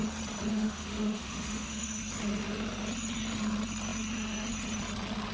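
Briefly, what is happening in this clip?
Concrete pump running as wet concrete is pushed out of its boom hose onto a rebar-reinforced slab, with a concrete poker vibrator in use. A steady hum runs throughout.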